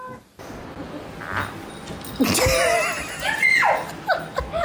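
The tail of a cat's falling meow right at the start. From about halfway in, a person laughs and squeals in short, rising and falling bursts.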